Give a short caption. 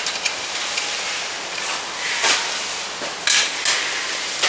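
A handful of sharp, irregularly spaced metallic clicks and light taps from hands working the knobs and bolts on the metal frame of a glue board making machine, over a faint steady hiss; the machine itself is not running.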